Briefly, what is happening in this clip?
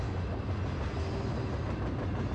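Double-stack well cars of a freight train rolling past close by.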